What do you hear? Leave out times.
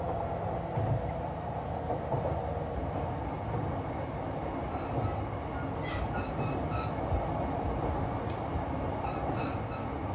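Running sound of a JR East E233-3000 series electric train at speed, heard from on board: a steady rumble of wheels on rail with some clickety-clack.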